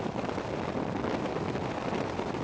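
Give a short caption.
Steady wind and road noise of a car driving along at speed, with wind buffeting the microphone.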